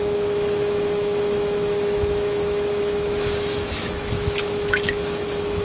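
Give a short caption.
Electric pottery wheel motor giving a faint, steady whine while clay is thrown on it.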